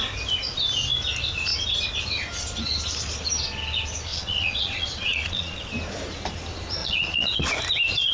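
Small birds chirping and twittering in the background, the calls busier over the last couple of seconds, with a few soft knocks near the end.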